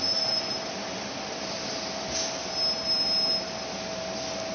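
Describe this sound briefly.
Inside a Hong Kong MTR M-Train car standing at a platform, the train's equipment hums steadily.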